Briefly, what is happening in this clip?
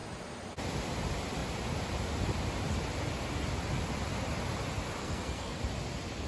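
A swollen, muddy creek and waterfall in flood, a steady rushing of fast water over rocks.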